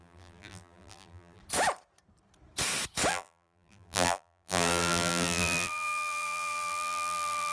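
A power ratchet backs out a front hub bearing retaining bolt. It fires in several short bursts, each rising and falling in pitch, then runs steadily from about four and a half seconds in as the bolt spins out.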